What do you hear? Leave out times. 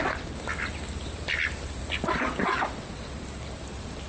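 Domestic ducks quacking while feeding: short calls in scattered clusters.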